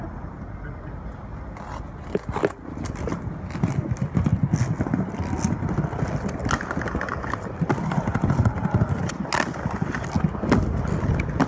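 Aggressive inline skates rolling over paving stones with a rough rumble, broken by several sharp clacks as the skates hit the ledge and the pavement, the loudest near the end.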